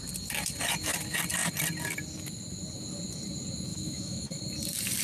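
Small fish being scaled and cleaned against an upright curved fish-cutting blade, a quick run of short scraping strokes for about three seconds, then a pause and a little more near the end. Insects trill steadily at a high pitch behind it.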